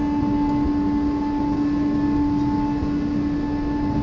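Steady drone of running foundry machinery: one constant hum over a low rumble.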